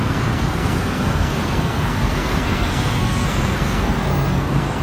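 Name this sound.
bus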